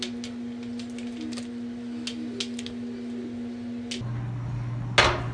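Light clicks and taps of macaron shells being picked off a metal baking tray and set into a plastic tray, over a steady hum. About four seconds in, a stand mixer runs with a lower steady motor hum as its beater whips butter in a steel bowl, with one loud clatter a second later.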